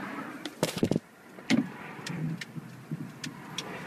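Handling noise of a phone being moved and repositioned inside a car cabin: a cluster of sharp knocks about a second in, another near the middle, then a few fainter clicks.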